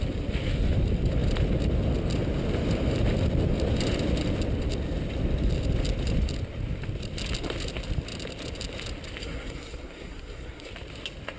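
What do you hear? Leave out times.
Mountain bike rolling fast down a dirt singletrack: tyres on loose dirt, small rattles and clicks from the bike over bumps, and wind rumbling on the camera microphone.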